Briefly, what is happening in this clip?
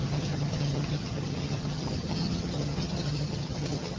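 Footsteps of robed procession members walking on a paved street, a steady low scuffing and tapping.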